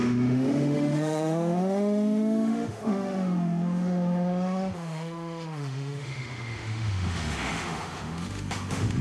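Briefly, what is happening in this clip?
Rally car engine on a gravel special stage, revving hard with its pitch climbing and dropping repeatedly through gear changes and lifts as the car approaches.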